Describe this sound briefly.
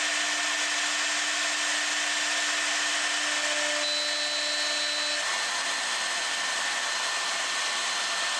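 Router motor on a sliding rail jig, fitted with a dovetail bit, running steadily at speed as it works along the edge of a wooden board.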